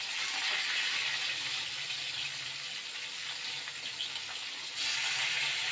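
Pieces of rohu fish shallow-frying in hot oil in a metal kadai, a steady sizzle as the second side fries after turning. The sizzle gets suddenly louder about five seconds in.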